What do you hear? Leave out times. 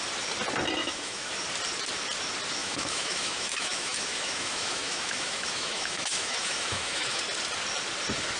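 Steady rain-like hiss of outdoor background noise, broken by scattered sharp clicks and knocks.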